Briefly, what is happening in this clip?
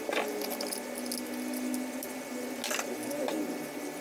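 Small sharp clicks of a handheld two-way radio's casing, screws and a screwdriver being handled during reassembly.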